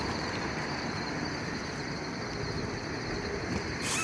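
Crickets chirping steadily in a continuous high trill. Near the end comes a sudden rushing hiss as a fishing rod is swung overhead in a cast.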